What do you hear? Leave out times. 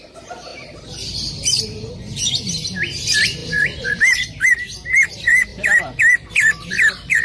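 Green leafbird (cucak ijo) singing: bursts of rapid, repeated down-slurred whistles, each burst a few notes long, mixed with scratchy chattering.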